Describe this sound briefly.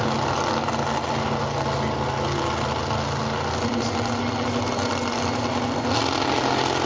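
Two drag-racing cars' engines running at the starting line.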